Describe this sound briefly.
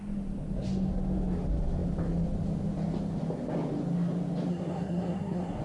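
A steady low hum that wavers slightly.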